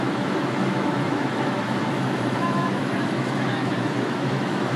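Steady subway station din: the low rumble of a train at the platform, with people's voices mixed in.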